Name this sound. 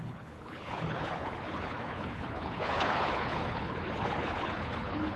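waves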